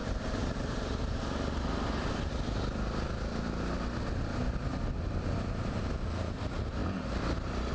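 Yamaha XT 660Z Ténéré's single-cylinder engine running steadily at low speed, under a steady rushing noise of wind and wet road on the microphone.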